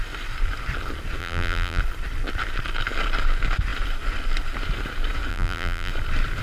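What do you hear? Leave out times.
Mountain bike ridden through snow: tyres crunching through the snow and the bike giving occasional knocks and rattles, with wind gusting on the microphone in an uneven low rumble.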